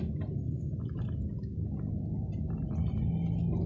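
Steady low engine and road rumble heard from inside a moving vehicle, with scattered faint light rattles.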